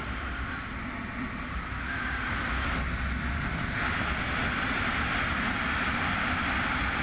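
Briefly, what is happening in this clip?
Arctic Cat 1000XT ATV's engine running steadily while riding along a road.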